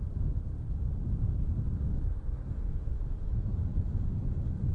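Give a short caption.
Motorcycle riding noise: wind rushing and buffeting over the camera microphone on top of the running engine of a Honda Supra X 125, a 125 cc single-cylinder four-stroke underbone, at a steady pace.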